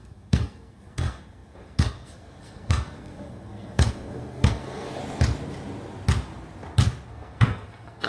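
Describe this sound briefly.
Basketball dribbled on a concrete driveway.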